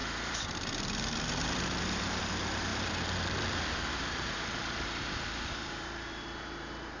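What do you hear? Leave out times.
Zero-turn lawnmower engine running steadily.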